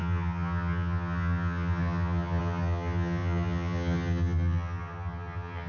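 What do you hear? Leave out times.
Road traffic on a bridge.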